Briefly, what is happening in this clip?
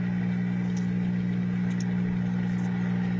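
Steady, unchanging low hum of an electric pump running on a fish tank.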